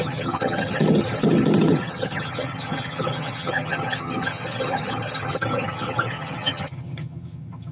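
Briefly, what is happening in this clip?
Bathroom tap running steadily into a sink.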